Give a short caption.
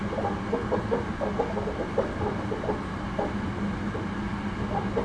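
Hankyu 9300 series electric train running at speed, heard from inside the car.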